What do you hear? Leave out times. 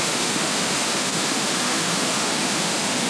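A waterfall swollen with rain, pouring heavily: a steady, unbroken rush of falling water that holds an even level throughout.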